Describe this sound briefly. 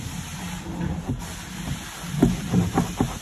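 Rid-A-Gum wire brush scrubbing a gum spot out of carpet: irregular rubbing strokes and dull knocks.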